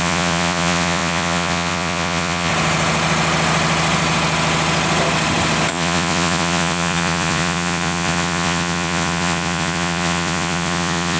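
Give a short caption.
Sonalika DI 750 tractor's diesel engine running steadily at a constant speed while it powers the hydraulic tipper raising the sand-loaded trolley.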